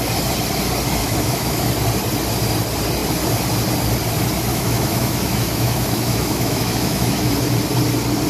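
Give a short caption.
Inside an MTR M-Train car running through a tunnel: the steady rumble of wheels and running gear.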